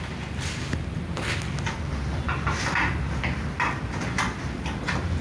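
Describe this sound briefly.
Irregular light clicks and knocks of parts of a Daikin ceiling cassette air conditioner's indoor unit being handled during servicing, over a low steady hum.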